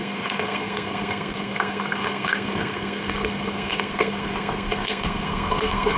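Small hard plastic clicks and taps from the parts of an SD Gundam plastic model kit being handled, as its armour pieces are pulled off and pressed back onto the shoulders. The clicks come singly and irregularly, the sharpest one near the end.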